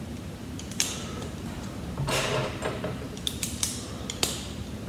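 Small plastic Lego pieces being handled and pressed onto a model car's chassis: a sharp click about a second in, a short soft noise of handling a little past two seconds, then a quick run of small clicks near the end.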